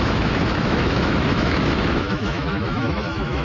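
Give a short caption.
Go-kart running flat out on a dirt track, heard from an onboard camera: engine noise buried under heavy wind rush on the microphone.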